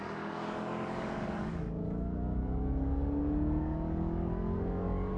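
Dodge Challenger SRT Super Stock's supercharged 6.2-litre HEMI V8 accelerating, its pitch climbing slowly and steadily. A hiss over the engine stops abruptly about one and a half seconds in.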